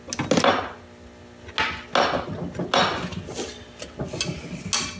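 Hands working a silicone radiator hose and its clamp into place on a dirt bike: about six sharp clicks and knocks with rustling between them.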